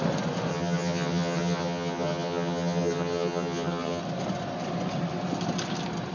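Golf cart running over a grass fairway: a steady low hum with light rattling and small clicks, slowly getting quieter.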